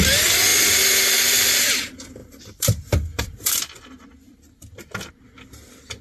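Cordless screwdriver running for about two seconds, driving a screw into the seat-back panel: the whine rises as it spins up, then holds steady. It stops suddenly, and a few sharp knocks and clicks follow.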